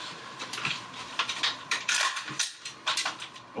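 Dry rifle handling: a quick run of a dozen or so sharp clicks and clacks of an AR-style rifle and its magazine being worked during a reload demonstration, starting about a second in and stopping shortly before the end.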